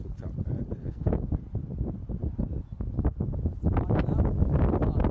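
Wind buffeting the phone's microphone: a loud, uneven, gusting rumble.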